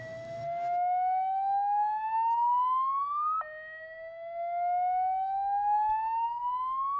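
Loud siren-like whine that climbs steadily in pitch for about four seconds, drops back abruptly and climbs again, then cuts off shortly before the end.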